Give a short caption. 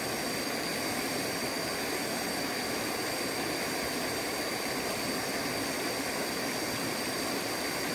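Rushing water of a shallow rocky stream cascading over boulders: a steady, even rush that holds the same level throughout.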